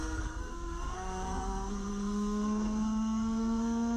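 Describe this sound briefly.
Rotax Max Evo Senior 125cc two-stroke kart engine heard onboard at racing speed.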